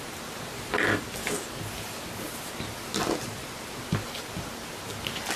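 Cut cotton fabric pieces being handled and laid out on a wooden table: a sharp knock about a second in, then a few soft rustles and taps.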